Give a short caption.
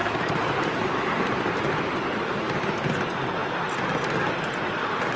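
Miniature 2-4-2 steam locomotive 'Sandy River' approaching and passing with a train of passenger coaches.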